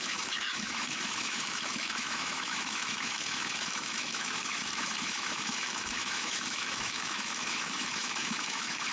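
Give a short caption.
Water pouring steadily from a pipe into a plastic bucket at an outdoor washing slab, a constant gushing with no change in flow.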